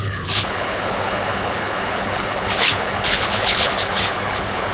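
Polystyrene foam (thermocol) wing section being handled: a few short rustling scrapes over a steady hiss. A low hum stops about half a second in.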